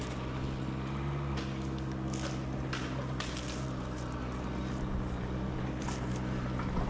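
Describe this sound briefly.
An engine idling steadily, with scattered short knocks and rustles.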